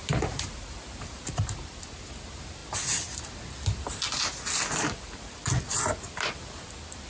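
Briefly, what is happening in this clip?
Wooden pencil pressed under the sole and stiletto heel of leather platform boots on a laminate floor: faint, irregular clicks and small cracks from the wood and the heel, a dozen or so.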